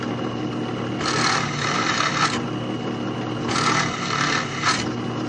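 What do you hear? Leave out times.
Drill press running steadily at about 2230 RPM as round bar stock spinning in its chuck is fed onto a 7/32 drill bit clamped in the vise. The cutting adds a scraping hiss in spells.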